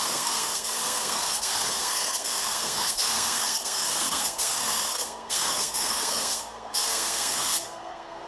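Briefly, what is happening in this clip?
Pro-Tek 4000 HVLP spray gun hissing as it sprays clear coat at about 28 PSI, in long passes with several short breaks where the trigger is let off.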